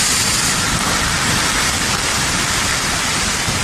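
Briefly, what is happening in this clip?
Storm waves crashing over a seawall.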